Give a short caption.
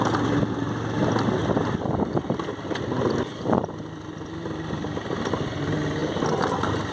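Motorcycle engine running as the bike is ridden along, heard from the rider's seat.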